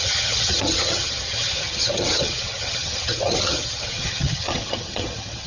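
Onion-tomato masala with spices frying in a pressure cooker, stirred with a spoon: a steady sizzle broken by irregular scrapes and knocks of the spoon against the pot.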